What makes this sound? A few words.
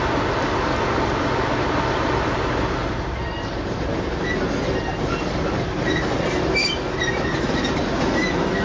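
diesel locomotive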